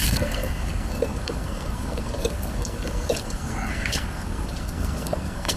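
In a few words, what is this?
packaging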